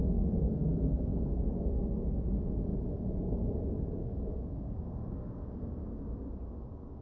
Düsseldorf, Airport, starting field
At the airport close to the starting field. Tghe sound of the starting and lift off of a plane in the afternoon.
soundmap nrw - social ambiences and topographic field recordings